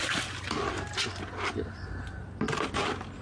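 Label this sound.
water splashing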